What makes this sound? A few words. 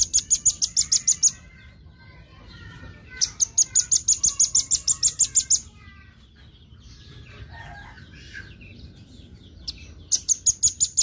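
nuthatch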